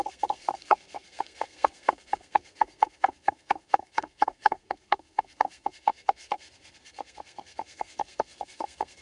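Kitchen knife chopping boiled nettles on a wooden cutting board: rapid, even knocks of the blade on the wood, about five a second, with a short pause about six and a half seconds in, after which the strokes are softer.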